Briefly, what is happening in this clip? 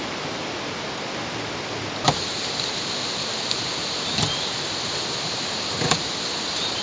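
Steady high, pulsing buzz of forest insects.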